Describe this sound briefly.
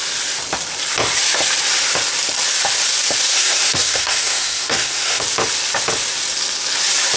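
Butter sizzling in a hot nonstick frying pan.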